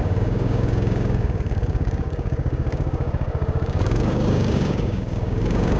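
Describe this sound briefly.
Coleman Mini Bike 200's small single-cylinder engine running as the mini bike is ridden onto snow.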